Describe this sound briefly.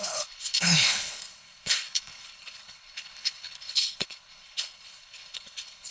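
Two short wordless vocal sounds, each falling in pitch.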